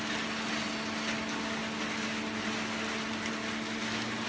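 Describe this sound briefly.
Automatic horizontal hydraulic baling press running: a steady loud machine noise with a low hum from its motor and hydraulic pump.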